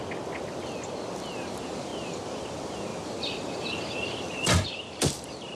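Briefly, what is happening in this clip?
Birds chirping over outdoor ambience.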